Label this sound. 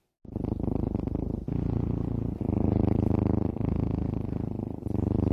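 cat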